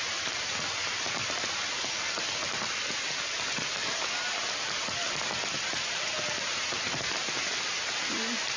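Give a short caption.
Heavy rain falling steadily on tree foliage: a dense, even patter of many small drop hits.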